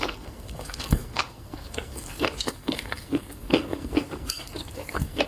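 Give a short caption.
Close-miked eating: two people chewing and biting into fast food and noodles, a dense, irregular run of wet mouth clicks and crunches.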